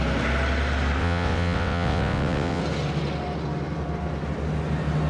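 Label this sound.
vehicle horn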